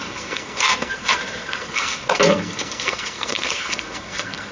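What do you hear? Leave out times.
Scattered knocks, clinks and scrapes of stones and a mason's trowel as stones and mortar are worked into a stone wall.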